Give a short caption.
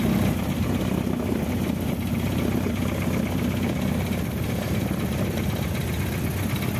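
Ultralight aircraft engine and propeller running loud and steady at high power, heard on board with wind noise during the takeoff run.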